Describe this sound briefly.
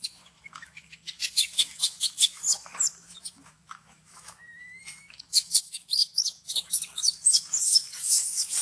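Rapid dry crackling and crunching from macaques feeding and crawling on dry leaf litter, many quick clicks close together.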